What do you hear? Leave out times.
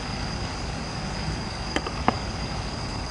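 Crickets or other insects chirring on one steady high note over a low, even background noise.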